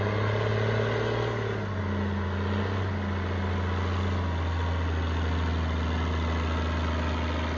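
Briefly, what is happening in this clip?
Mercedes-Benz MB-trac 1000's six-cylinder diesel idling with a low hum.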